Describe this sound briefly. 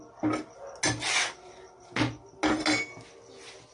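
Kitchen utensils knocking and clinking against a metal roti griddle (tawa).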